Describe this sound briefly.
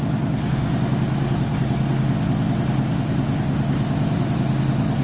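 2011 Harley-Davidson Road King's air-cooled V-twin idling steadily with an even, thumping beat while an engine-flush chemical circulates through it; the idle has changed and the engine is running smoothly.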